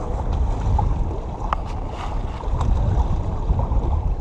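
Wind rumbling on the microphone over small waves washing against the jetty's rocks, with a few faint ticks.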